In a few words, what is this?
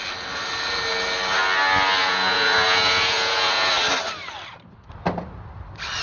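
circular saw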